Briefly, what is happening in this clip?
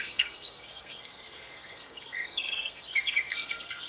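Songbirds singing: phrase after phrase of chirps, rapid trills and thin whistles, with short pauses between.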